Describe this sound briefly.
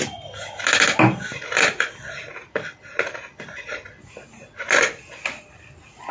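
Scissors snipping through several folded layers of net and cloth.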